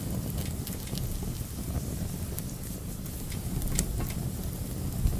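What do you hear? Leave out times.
Wood fire crackling, with irregular sharp pops and snaps over a low steady rumble of the flames.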